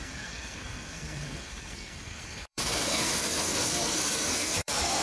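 Steady rush of spraying, splashing fountain water, much louder after a cut about two and a half seconds in; before that only a quiet outdoor hiss.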